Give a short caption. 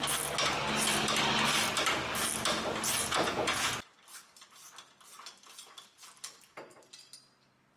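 A hand socket ratchet clicks in quick runs as 15 mm sway bar bracket bolts are backed out. The clicking gets denser and louder.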